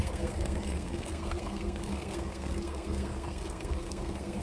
Franklin Ave, Nelsonville, OH, USA - BuchtelOhioLocalSpring
A spring on private land where local residents come to fill jugs of drinking water. The spring pours from 3 clay pipes coming out of concrete face, into concrete trough with drain in middle. It's a very large spring said to be draining from an old flooded mine and may contain high levels of aluminum.
28 September 2019